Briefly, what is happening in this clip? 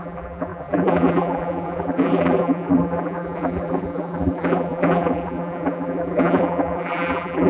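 Many fireworks going off at once across the city: a dense run of overlapping bangs and crackles that never lets up.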